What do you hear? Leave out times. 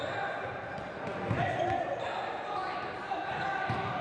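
Basketball game on a hardwood gym floor: the ball bouncing as it is dribbled, sneakers squeaking, and indistinct calls from players and onlookers, all echoing in the large hall.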